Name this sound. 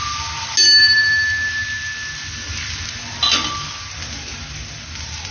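frying flatbread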